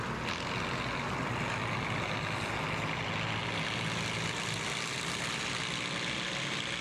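Farm-class pulling tractor's diesel engine running hard and steady under heavy load as it drags a weight-transfer sled down the track.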